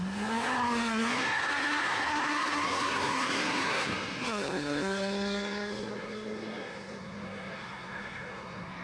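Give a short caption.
BMW E36 328 engine revving hard through a drift run, its pitch rising and falling as the throttle is worked, with tyres squealing as the car passes.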